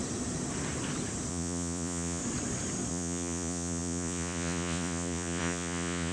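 Steady outdoor sea ambience: wind rumbling on the microphone, with soft waves washing now and then.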